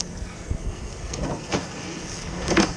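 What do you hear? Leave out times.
Rowing shell under way at an easy paddle.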